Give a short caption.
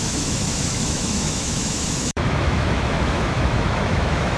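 Water cascading over rocks in a boulder-strewn mountain stream, a steady rushing hiss.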